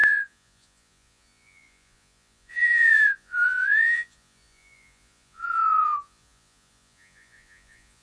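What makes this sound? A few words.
human whistling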